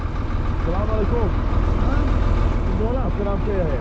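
Heavy dump truck's diesel engine idling, a steady low rumble, with men's voices talking over it about a second in and again near the end.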